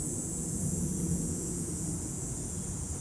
Soundscapes > Urban
Airplane and Machine-like Bug
Soundscape of my apartment near the airport--includes a plane and a machine-like whirring bug that I think might be a cicada, but not sure.